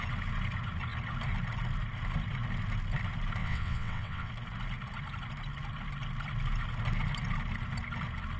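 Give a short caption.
ATV engine running as the quad is ridden, its pitch stepping up and down with the throttle.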